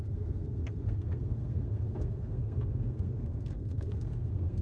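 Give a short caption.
Steady low rumble of road noise inside a car cabin as it drives over a gravel road, the tyres and a stiff sports suspension carrying the roughness of the surface into the car.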